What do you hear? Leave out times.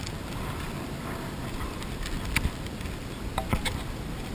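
Light lapping and splashing of shallow seawater around a wading angler's legs.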